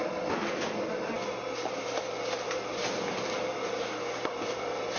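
Restaurant wok station with a high-output gas burner and extractor running: a loud steady rush with a constant hum, and scattered clicks and clatter from the pan and utensils.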